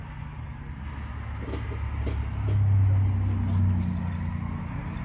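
A motor vehicle going by on the road: a low engine rumble that swells to its loudest about three seconds in and then eases off. A few light knocks and rattles sound over it.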